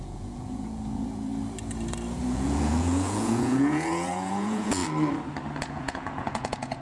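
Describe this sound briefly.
Volkswagen Golf R's turbocharged four-cylinder engine accelerating away.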